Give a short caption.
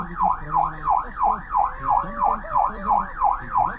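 Police car siren on its fast yelp setting.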